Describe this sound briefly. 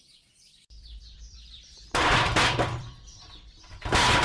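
Birds chirping throughout.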